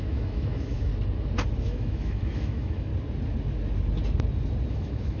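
Passenger train running along the track, a steady low rumble with two sharp clicks, one about a second in and one near the middle.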